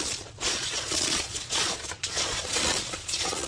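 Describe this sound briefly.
Bubble wrap and ribbon rustling and crinkling in irregular bursts as hands pull the packing out of a doll box.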